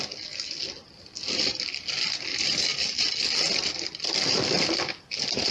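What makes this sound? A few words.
plastic bag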